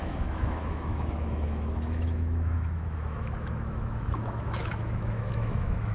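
Steady low engine drone, with water sloshing around a sturgeon held at the surface and a brief splash about four and a half seconds in.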